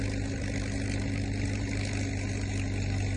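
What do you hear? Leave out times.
International Harvester T-9 crawler's magneto-fired gasoline engine running steadily under load as the dozer tows a tire drag through snow.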